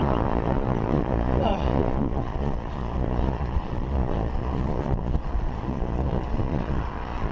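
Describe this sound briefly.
Wind buffeting the microphone of a chest-mounted GoPro Hero 3 on a moving bicycle: a steady loud rush with a deep rumble.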